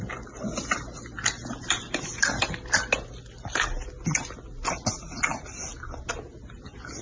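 English bulldog crunching dry cereal: irregular sharp crunches, about two or three a second.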